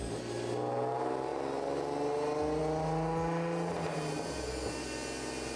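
Turbocharged 2009 Nissan 370Z's 3.7-litre V6 running hard on a chassis dyno, revs climbing steadily for about four seconds, then falling away about four and a half seconds in and holding lower.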